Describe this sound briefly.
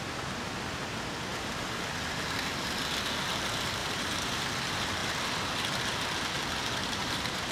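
Hornby Dublo three-rail model train, a streamlined locomotive with coaches, running along the track: a steady rolling whir of wheels and motor over a background hiss.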